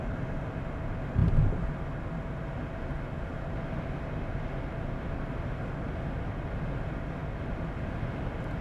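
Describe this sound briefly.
Steady road and engine noise inside a moving car's cabin.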